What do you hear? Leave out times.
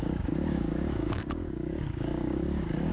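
Enduro dirt bike engine running on the trail, its revs rising and falling with the throttle.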